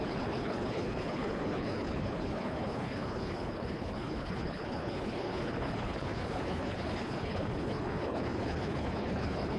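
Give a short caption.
Steady rushing of surf and wind at the seaside, with a thin high whine held steady throughout.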